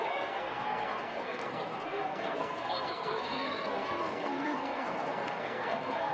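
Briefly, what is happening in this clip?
A football crowd of many voices shouting and talking at once, a steady din with no single voice standing out.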